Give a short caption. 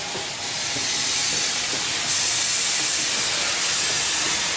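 Bulleid 'Battle of Britain' class steam locomotive passing close by with a loud hiss of steam.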